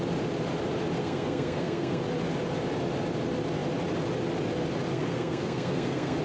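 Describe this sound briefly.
Claas Jaguar self-propelled forage harvester and JCB Fastrac tractor running steadily under load while chopping corn silage: a continuous heavy engine and machinery drone with a steady hum.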